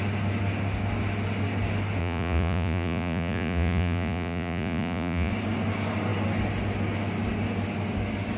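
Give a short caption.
Coconut milk extractor machine running with a steady low motor hum.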